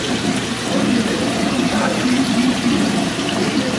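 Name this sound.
frying bacon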